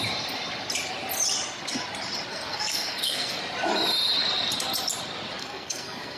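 Basketball game play on a hardwood court: a ball being dribbled, with short, sharp sneaker squeaks over a steady background hum of the hall. The loudest squeaks come about three to four seconds in.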